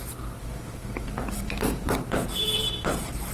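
Stylus tapping and scraping on an interactive writing panel while handwriting, a run of faint, irregular clicks.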